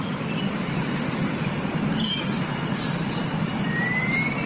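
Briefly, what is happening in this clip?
Birds calling.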